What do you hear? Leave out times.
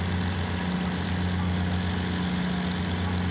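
A boat engine running steadily: a loud, low, even hum that wavers slightly.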